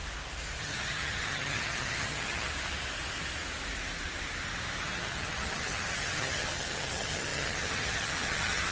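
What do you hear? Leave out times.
Steady outdoor background noise of distant city traffic: a broad hiss that swells gently now and then. Under it runs a low, uneven rumble of wind on the microphone.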